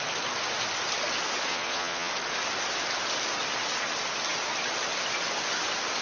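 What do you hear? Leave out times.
Heavy rain falling steadily, a dense even hiss of drops on surfaces.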